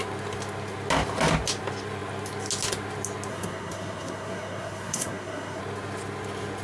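Handling noise of paper card being worked by hand on a wooden desk: two loud knocks about a second in, then a few light taps and clicks, over a steady low hum.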